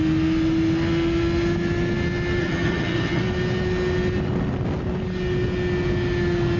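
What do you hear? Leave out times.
Suzuki GSX-R1000R's inline-four engine at high revs under full throttle, its pitch climbing slowly as the bike gains speed.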